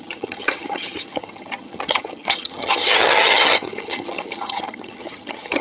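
Chewing a mouthful of Indomie instant noodles close to the microphone, with many small wet mouth clicks, and a louder rushing noise lasting under a second about halfway through.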